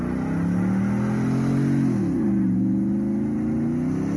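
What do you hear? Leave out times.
RAM 2500's 6.4-litre HEMI V8 in a burnout.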